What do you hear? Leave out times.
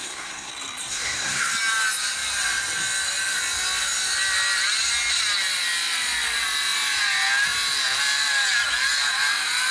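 Handheld circular saw cutting through a wooden board.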